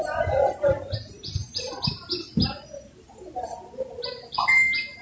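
Whiteboard marker writing: faint strokes with two runs of short, high squeaks at about five a second.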